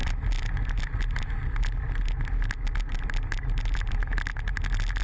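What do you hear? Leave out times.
Bicycle riding over a gravel road: heavy wind rumble on the microphone with rattling clicks from the tyres and bike.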